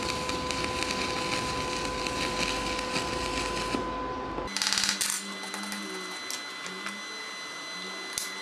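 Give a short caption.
Stick (shielded metal arc) welding on cast iron.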